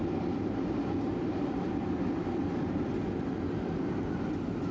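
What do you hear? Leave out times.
Boeing 737-800 airliner rolling out on the runway after touchdown, heard inside the cabin as a loud, steady rush of engine and wheel noise.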